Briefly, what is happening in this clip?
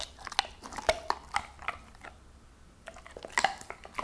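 Labrador retriever chewing raw duck close to a microphone: a dense run of wet crunching and crackling bites.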